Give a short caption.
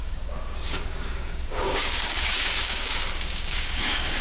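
A person blowing steady, long breaths into a smouldering dry-grass tinder nest to fan a fire-drill ember into flame, each breath a rushing hiss.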